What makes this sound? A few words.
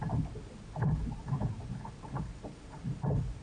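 kayak hull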